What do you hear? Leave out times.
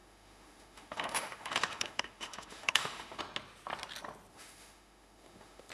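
Handling noise from small soldering tools.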